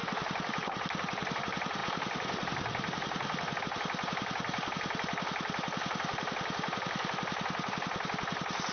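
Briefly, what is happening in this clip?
Engine-driven band sawmill running steadily, its engine giving a fast, even knocking rhythm. A brighter hiss swells a few times as the blade cuts through acacia and teak logs.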